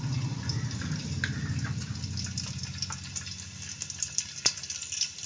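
Ghee going into hot coconut oil in a wide uruli pan. The oil gives faint, scattered crackles and ticks over a low steady rumble that fades away in the first half.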